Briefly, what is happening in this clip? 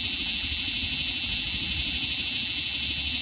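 Recorded call of a large brown cicada (aburazemi) played from a children's toy sound player's small speaker.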